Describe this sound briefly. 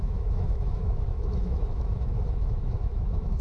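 Wind rushing over a GoPro's microphone on a racing road bicycle at speed: a loud, steady low rumble, with a few sharp clicks scattered through it.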